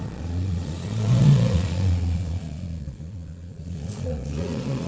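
A low rumble that swells about one and a half seconds in and again near the end.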